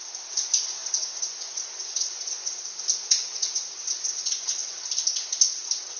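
Small dog eating from a dish on the floor: a quick, irregular run of small clicks from its mouth working the food, several a second.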